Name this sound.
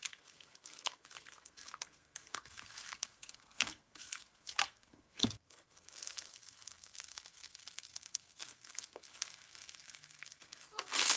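slime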